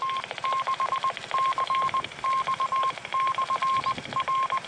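A single-pitch beep keyed on and off in dots and dashes, in about six groups, from the Yaesu FTM-10R radio's speaker: Morse code, which here is the Mt. Diablo repeater (W6CX) identifying itself once the last transmission has ended.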